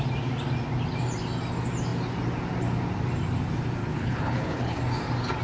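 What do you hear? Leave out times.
Birds chirping repeatedly over a steady low hum.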